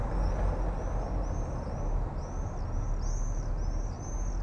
Porto, Rua da Conceiçào
from the hotels window
Oporto, Portugal, 28 July 2010